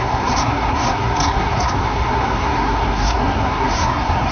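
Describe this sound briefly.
Scissors snipping through cloth.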